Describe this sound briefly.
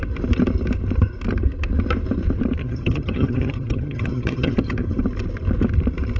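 A vehicle riding over a rough dirt track, heard as dense rumbling and rattling with many quick knocks.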